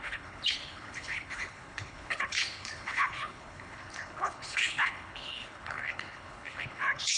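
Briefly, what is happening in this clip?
Budgerigar chattering: a steady, irregular stream of short chirps, squeaks and warbles.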